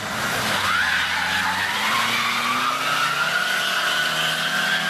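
Opel Astra's wheels spinning on ice with a long whine that rises slowly in pitch as the engine revs up: the car is stuck and cannot get grip.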